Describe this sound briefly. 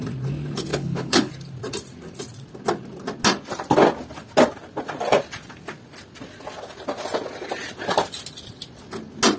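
Plastic DIN-rail terminal blocks being snapped onto a metal rail and pushed together.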